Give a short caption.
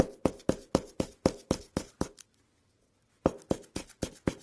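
A kitchen knife finely shredding green leaves on a cutting board.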